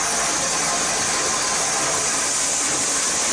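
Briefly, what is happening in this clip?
Merchant Navy class steam locomotive 35028 'Clan Line' moving off slowly, its cylinder drain cocks open and letting out a loud, steady hiss of steam.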